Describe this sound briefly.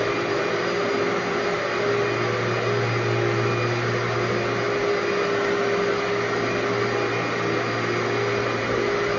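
Commercial upright vacuum cleaner running steadily as it is pushed over carpet.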